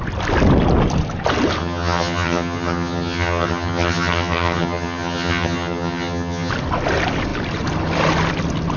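River water splashing and sloshing as people wade, with wind noise on the microphone.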